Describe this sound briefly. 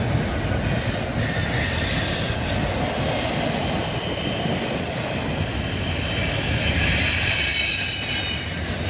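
Double-stack container well cars of a CN intermodal freight train rolling past with a steady wheel rumble. Shrill wheel flange squeal comes and goes as the cars take the curve.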